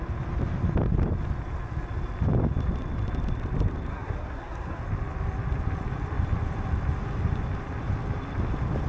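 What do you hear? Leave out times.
Wind buffeting the microphone of a camera on a moving bicycle, over the rumble of tyres rolling on an asphalt path, with a few light knocks along the way.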